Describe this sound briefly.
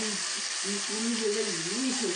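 Food sizzling in a wok as it is stir-fried.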